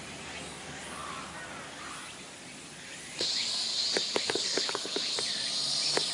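Outdoor ambience with a few faint bird chirps; a little over halfway in, a loud steady high-pitched insect drone starts, with a run of short sharp chirps over it.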